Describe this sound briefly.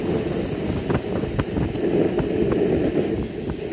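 Steady rough rumble of wheels rolling fast over asphalt, mixed with wind on the microphone and a few small clicks and rattles.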